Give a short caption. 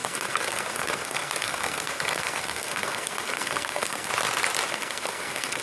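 Rain falling on an open fabric umbrella canopy: a dense, steady patter of many small drop impacts.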